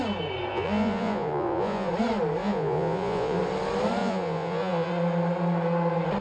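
FPV racing quadcopter's brushless motors whining, the pitch rising and falling over and over with the throttle, recorded on the drone's onboard camera. The motor sound cuts off suddenly near the end.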